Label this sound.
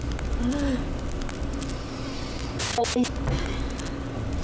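static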